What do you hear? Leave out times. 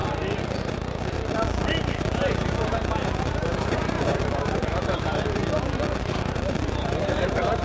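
Steady chatter of a crowd of spectators, many voices talking at once without any single clear speaker.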